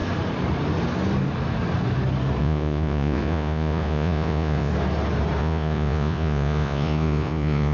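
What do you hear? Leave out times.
ARGO six-wheel amphibious ATV's engine running hard as the machine churns through deep mud and water, with mud and water splashing.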